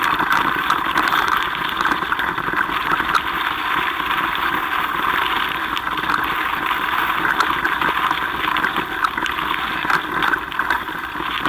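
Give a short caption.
Mountain bike rolling along a gravel track: a steady rumble of tyres on loose stones and wind on the microphone, with frequent small clicks and rattles.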